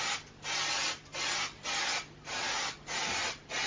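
Aerosol spray can hissing in short, regular bursts, about seven in four seconds, each under half a second, as the nozzle is pressed and released on each pass.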